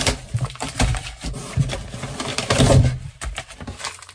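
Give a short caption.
Plastic food packets crinkling and rustling as they are handled and set down on a stone countertop, with scattered knocks.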